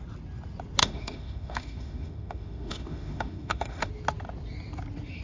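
Sharp clicks and taps of a small screwdriver turning screws into a plastic toy train body, with the plastic parts knocking in the hands. The loudest click comes about a second in, and a quick cluster of clicks follows near the four-second mark.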